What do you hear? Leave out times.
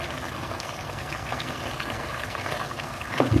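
Chicken karahi in tomato-and-oil gravy simmering in a karahi pan, a steady bubbling and sizzling crackle.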